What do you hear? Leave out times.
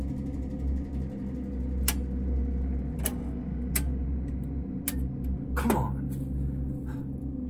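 Low, steady rumbling drone of an ambient horror score.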